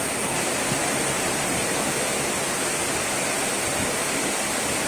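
A steady, even rushing noise fills a large event hall, with no speech.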